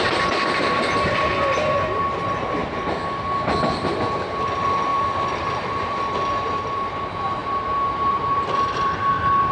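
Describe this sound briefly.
Mumbai suburban local electric train running at speed, heard from its open doorway: a continuous rush of wheels and air with a steady high whine.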